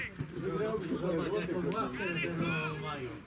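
Indistinct talking by low-pitched voices, the words not clear enough to make out.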